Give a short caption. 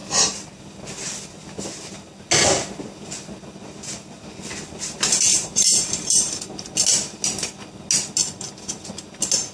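Stainless steel pots and metal utensils clinking and knocking while broth is transferred from one pot to another.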